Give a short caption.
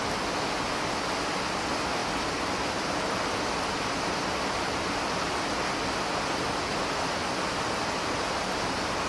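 Steady, even rushing noise with no pitch or rhythm that keeps the same level throughout.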